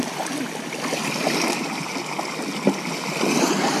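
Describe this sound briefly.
Shallow river water running and lapping, with small irregular splashes.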